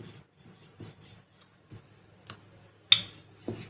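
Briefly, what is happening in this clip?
Light, irregular taps and knocks of a rolling pin and bread slices being handled on a kitchen counter, about seven in all.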